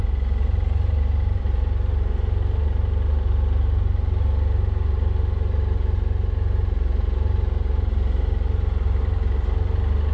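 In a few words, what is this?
motorcycle engine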